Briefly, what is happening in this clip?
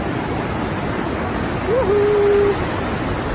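White-water rapids of a fast-flowing river rushing over rocks.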